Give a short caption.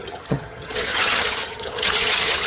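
Plastic wrapping of a trading card box or its packs crinkling and rustling in bursts as it is unwrapped by hand, with a couple of sharp clicks.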